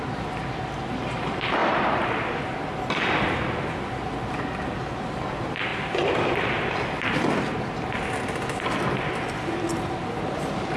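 Billiard balls clicking and knocking at several tables in a large hall: a few scattered sharp clicks and duller knocks over a steady background hum and faint chatter.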